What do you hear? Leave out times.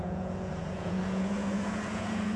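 Classic rally cars at full throttle on a snowy stage, taken one after another. Their engines rev up and down through gear changes and slides, the pitch rising and falling again and again.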